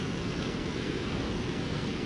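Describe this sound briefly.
Steady low rushing noise of river water pouring over a low dam, mixed with wind buffeting the microphone.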